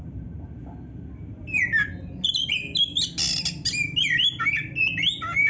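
Black-breasted oriental magpie-robin (kacer) singing: after a quiet start, a fast, varied run of whistled glides and harsh scratchy notes begins about one and a half seconds in and carries on almost to the end.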